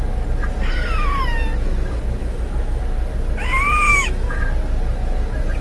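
A person's voice making four short, high, meow-like squeals, each sliding down in pitch, a couple of seconds apart, over a steady low hum.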